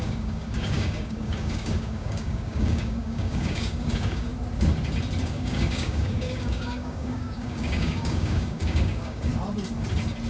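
Inside a moving city bus: a steady low engine drone and road noise, with scattered rattles and knocks from the cabin.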